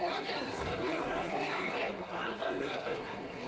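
Overlapping chatter of several people talking at once in a large, echoing room.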